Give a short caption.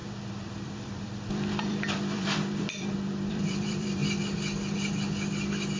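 A steel blade being honed by hand on a sharpening stone: scraping strokes back and forth over a steady low hum.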